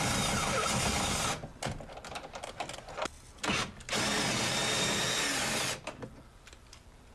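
Cordless drill/driver spinning out the side mirror's mounting bolts on a Ford F-150 door. A steady whining run of nearly two seconds is followed by several short trigger bursts, then a second run of about two seconds that stops about five and a half seconds in.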